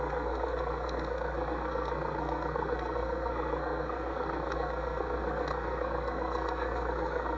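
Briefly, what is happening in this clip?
Light aircraft's piston engine idling steadily, an even, unchanging drone.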